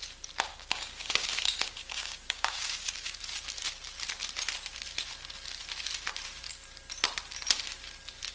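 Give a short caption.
Broken glass shards crunching and clinking under bare feet as a person steps and shifts weight on a pile of glass.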